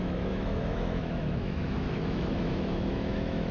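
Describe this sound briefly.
KTM 200 Duke's single-cylinder engine running under way.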